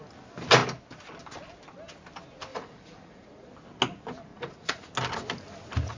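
Interior door sounds: a sharp thud about a second in, then a quiet stretch and a few soft clicks near the end.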